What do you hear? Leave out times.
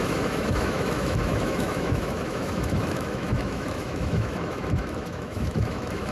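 Heavy rain on a car, heard from inside, as a steady hiss.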